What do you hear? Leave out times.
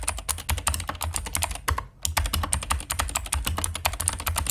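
Fast typing on a Keychron K8 mechanical keyboard fitted with Keychron optical blue clicky switches.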